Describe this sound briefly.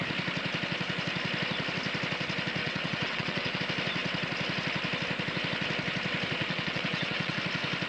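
Small lawn mower engine running steadily with a fast, even pulse.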